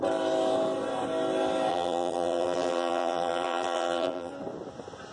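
Norfolk Southern GE ET44AC diesel locomotive's air horn sounding one long, loud blast of several steady tones, which cuts off after about four seconds. After that comes the rumble of the approaching train with wind noise on the microphone.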